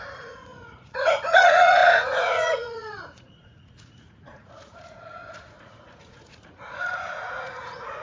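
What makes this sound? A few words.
rooster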